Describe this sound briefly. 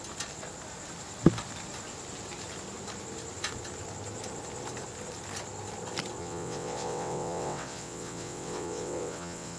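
Night insects calling in a steady, high-pitched, continuous trill, with a few sharp clicks and taps scattered through.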